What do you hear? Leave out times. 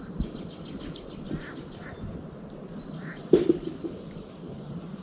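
Songbird singing.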